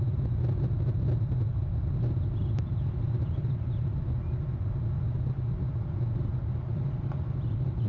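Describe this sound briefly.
Steady low rumble of wind buffeting the outdoor nest-cam microphone, with a faint hiss above it.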